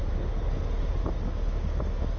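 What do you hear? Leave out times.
Logging truck with a pup trailer rolling slowly over a rough dirt road: a steady low diesel engine rumble with knocks and rattles from the truck and trailer over the bumps.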